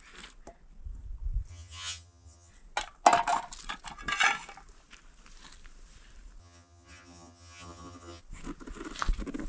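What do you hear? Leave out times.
Knife slicing a raw eggplant by hand, with soft cuts, scrapes and light clinks of metal pans and a bowl.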